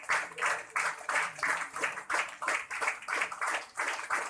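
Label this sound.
crowd clapping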